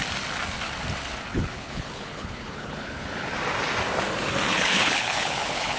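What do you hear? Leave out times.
Traffic on a snow-covered road in a snowstorm: cars passing through slush, each swelling and fading as a rush of tyre noise.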